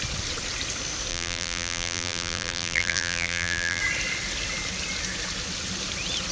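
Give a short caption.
Garden pond water trickling and splashing steadily.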